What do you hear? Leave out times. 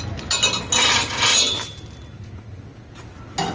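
Metal tow chain and hooks clinking and clanking as they are fitted under the front of a car.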